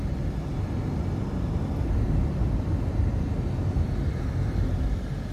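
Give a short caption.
Low, steady rumble of a car driving along a road.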